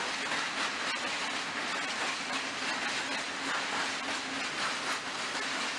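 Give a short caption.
A freight train of ZACS tank wagons rolling steadily past, with a continuous noise of steel wheels running on the rails and scattered clicks.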